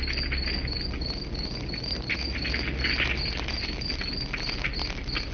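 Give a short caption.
Wood fire crackling and popping.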